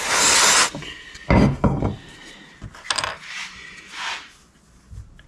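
Aerosol spray can spraying a steady hiss that stops about half a second in, followed by a sharp knock on the wooden workbench and a second, smaller one. Then a few light taps and a short rustle as wood pieces are handled and set in place.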